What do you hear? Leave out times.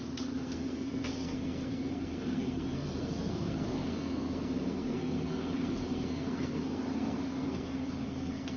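City bus's diesel engine running steadily as the bus moves off, heard from inside the passenger saloon, with a few light rattles from the body.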